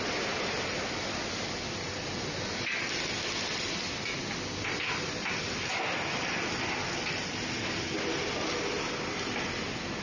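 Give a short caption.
Steady din of a steel-fabrication workshop, broken by scattered sharp metal clanks and knocks, like steel parts and hammers striking steel beams.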